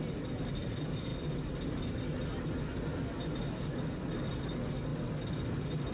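San Francisco cable car running along its track: a steady, loud rumble and rattle of the car's steel wheels on the rails, with a faint high whine held steady above it.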